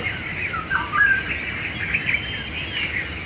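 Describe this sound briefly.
A steady, high-pitched insect chorus drones throughout, with scattered short bird chirps and whistles over it.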